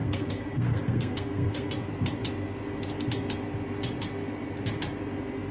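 Illuminated push-button switches on a wall-mounted lighting control panel being pressed one after another: a quick, irregular run of sharp clicks over a steady low hum.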